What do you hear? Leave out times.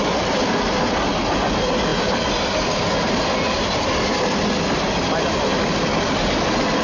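Freight train of empty coal gondolas rolling past close by: a steady rolling noise of steel wheels on rail, with faint steady squealing tones over it.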